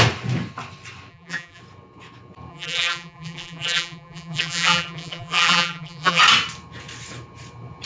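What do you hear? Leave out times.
Foamcore sheets being handled and set down on a workbench: a string of irregular short scrapes, rubs and light knocks.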